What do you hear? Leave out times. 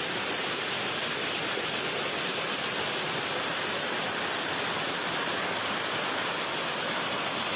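Waterfall: a loud, steady rush of falling water.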